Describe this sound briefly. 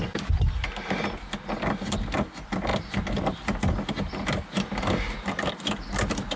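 Ratchet driver clicking in quick runs as T20 Torx screws are backed out of a plastic footwell kick-panel trim, with handling knocks.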